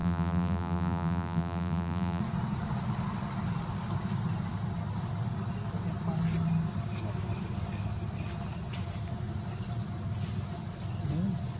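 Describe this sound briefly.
Insects droning steadily with a thin, high whine, over a constant low rumble.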